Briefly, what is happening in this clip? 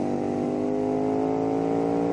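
KTM 990 SMR's V-twin engine, breathing through a Leo Vince exhaust, pulling hard under acceleration with its pitch rising.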